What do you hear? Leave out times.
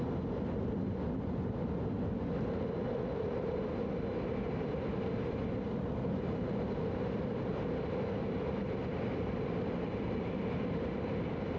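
Steady running noise of an E5 series Shinkansen heard inside the passenger cabin: an even rumble and rush from the wheels and air, with no breaks or changes.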